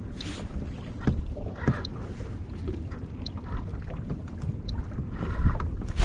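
Steady low rumble of wind and water around a small fishing boat, with a couple of faint knocks. Louder rustling builds near the end.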